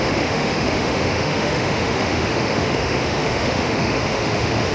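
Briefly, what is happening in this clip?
Fast water rushing and churning below a sluice gate: a steady, even roar with no breaks.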